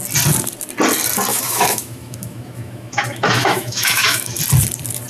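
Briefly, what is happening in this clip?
Cardboard hobby box of hockey card packs being opened and handled, the foil-wrapped packs rustling and crinkling as they are pulled out and stacked on a glass counter, with two dull knocks along the way.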